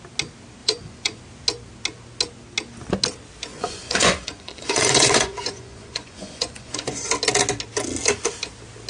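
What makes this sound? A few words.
cuckoo clock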